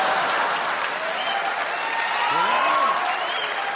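Live audience applauding, with a few voices calling out over the clapping around the middle.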